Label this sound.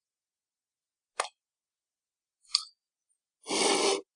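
atomizer parts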